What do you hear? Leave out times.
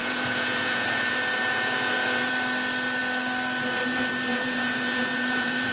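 HSD electric spindle of a CNC wood router running with a steady whine over a constant rushing noise.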